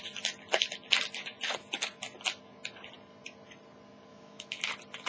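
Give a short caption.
Foil trading card pack wrapper being torn open and crinkled by hand, in quick irregular crackles that come in two busy spells.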